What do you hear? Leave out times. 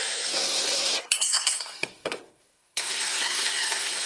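Cordless drill boring through sheet metal to drill off an old bracket from a motorcycle's rear fender, the bit squealing as it cuts. Two bouts of drilling.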